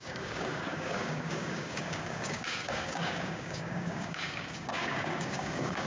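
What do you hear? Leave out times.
Skateboard wheels rolling on concrete, with sharp clacks of the board popping and landing several times.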